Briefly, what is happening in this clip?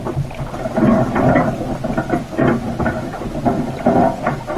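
Underwater ambience heard through a submerged camera: a low rumble with scattered clicks and knocks.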